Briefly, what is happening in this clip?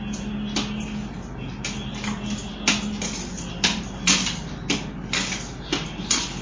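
Dough of turmeric and flour being kneaded by hand on a brass plate: irregular light clicks and clinks of the metal plate, some a little louder, over a steady low hum.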